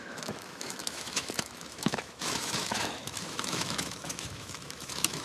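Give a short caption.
Dry brush twigs crackling and snapping and a plastic trash bag rustling as litter is picked out of the brush by a gloved hand.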